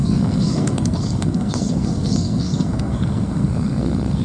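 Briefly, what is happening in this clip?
Cats crunching dry kibble from bowls, heard as scattered sharp crunches over a steady low background rumble. Small birds chirp in quick series of short, high calls.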